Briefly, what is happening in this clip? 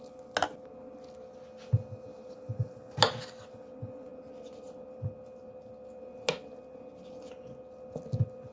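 Kitchen knife chopping green peppers on a wooden cutting board.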